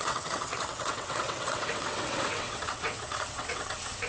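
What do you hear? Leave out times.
Weeden 500 model vertical steam engine running under steam, a fast even ticking and chuffing with a hiss of steam.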